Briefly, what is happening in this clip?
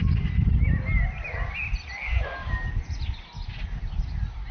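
Wind buffeting the microphone in uneven gusts, with small birds chirping and singing in the background.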